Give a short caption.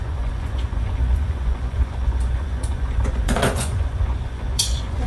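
Kitchen scissors snipping chilies.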